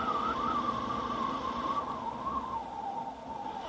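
Motorcycle riding along a road: engine and road noise with a high, slightly wavering whine that drifts down in pitch and fades a little over the first three seconds, then holds steady.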